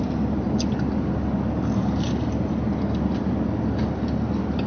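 A person chewing a bite of crispy fish taco with mouth closed: faint, scattered wet mouth clicks and small crunches over a steady low hum.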